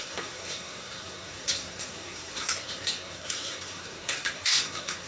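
Scattered light rustles and clicks of new clothing being handled as a sock is pulled onto a child's foot, the loudest a sharp rustle a little before the end.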